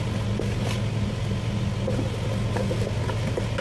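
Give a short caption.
Wooden spatula stirring a liquid cornstarch and milk-powder mixture in a bowl, with scattered light knocks and scrapes against the bowl over a steady low hum.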